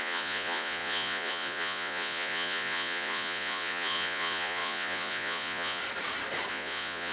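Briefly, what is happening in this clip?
Hand sanding of a primed, guide-coated fiberglass model-jet wing.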